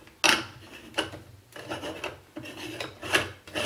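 Threaded top of an Imusa electric Moka-style espresso maker being screwed onto its base by hand, the threads scraping and rasping in a series of short, uneven strokes as it is twisted down snug.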